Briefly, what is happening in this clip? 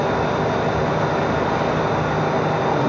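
Nova Bus LFS city bus running, heard from inside the passenger cabin: a steady engine hum and road noise.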